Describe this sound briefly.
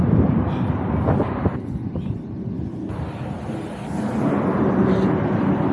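A truck passing on the highway.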